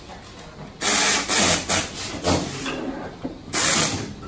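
Air-powered screwdriver on a coiled air hose driving the case-cover bolts into e-bike mid-drive motor housings, in four short hissing bursts of about half a second each.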